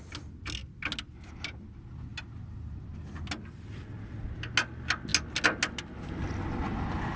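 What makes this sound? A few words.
wrench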